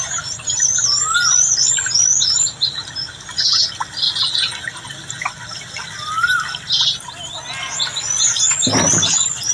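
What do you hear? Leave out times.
Small birds chirping in quick, high-pitched twittering phrases, with a few short rising whistled notes lower down.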